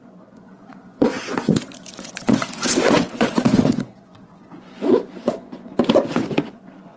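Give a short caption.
A cardboard shoe box being handled: two runs of rustling, scraping and crackling.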